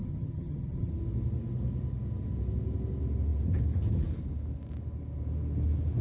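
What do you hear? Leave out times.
City bus cabin on the move: a steady low engine and road rumble, with a faint steady whine and a few sharp knocks and rattles here and there.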